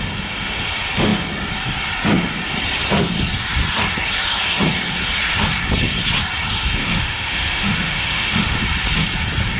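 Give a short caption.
Steam locomotive 7828 Odney Manor, a GWR Manor class 4-6-0, pulling away slowly, heard from the train behind its tender.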